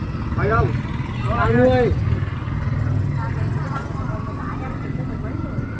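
A few short, high-pitched spoken exclamations about a half and one and a half seconds in, over a steady low rumble.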